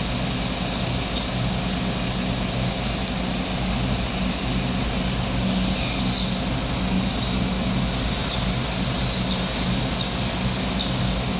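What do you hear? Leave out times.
Steady low hum of an idling vehicle engine.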